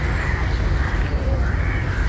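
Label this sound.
crow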